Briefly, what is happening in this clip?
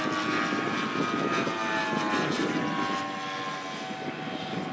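Engines and propellers of radio-controlled model aircraft, two or more flying together overhead, running steadily as a layered drone whose pitch slowly drifts down as they pass.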